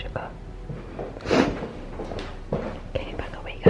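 A woman whispering under her breath, with soft footsteps in oversized shoes on carpeted stairs and one sharp thud near the end.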